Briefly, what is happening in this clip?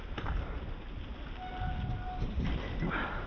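Mountain bike descending a muddy, rooty forest trail.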